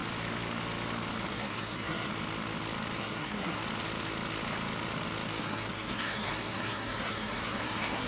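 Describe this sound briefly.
Small single-cylinder 3.5 hp Briggs & Stratton engine on a nitrous-fitted mini bike, running steadily.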